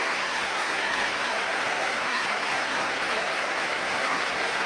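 Arena crowd applauding steadily.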